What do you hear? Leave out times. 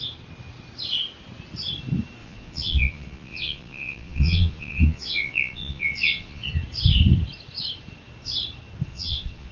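Songbirds calling.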